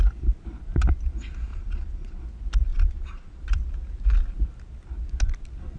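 Ice axe picks striking and biting into a glacier ice wall: about five sharp, irregularly spaced strikes with lighter ticks and crunches of ice between them, over a low rumble.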